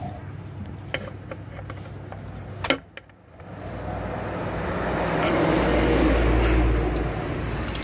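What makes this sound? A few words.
vehicle engine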